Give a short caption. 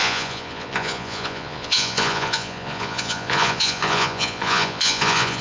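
Steel spatulas chopping and tapping on a frozen ice cream plate, breaking up chocolate candies. The sharp metal clicks come in quick irregular runs with short pauses, over a steady low hum.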